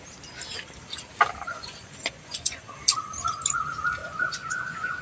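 Near quiet: faint scattered clicks and smacks of people eating rice and vegetables by hand from banana leaves. About three seconds in, a faint high, slightly wavering tone starts and holds for about two seconds.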